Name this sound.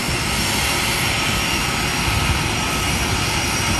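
jet engine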